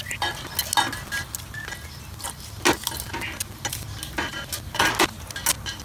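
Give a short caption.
Ice cubes being twisted out of a plastic ice-cube tray and dropped into a stainless-steel tumbler: a few sharp clinks.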